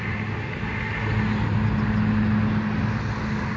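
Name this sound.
car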